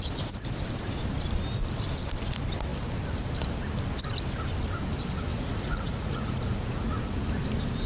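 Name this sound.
bird flock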